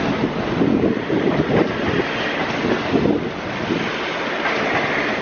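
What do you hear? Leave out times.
Freight train of bogie hopper wagons hauled by a Class 66 diesel locomotive, rolling past with a steady clatter of wheels over the rails.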